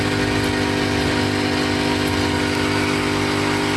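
A motor humming steadily at an even pitch, without change.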